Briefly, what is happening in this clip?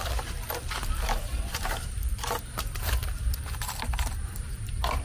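Irregular small clicks, taps and crunchy scrapes of food and utensils being handled, over a low steady rumble.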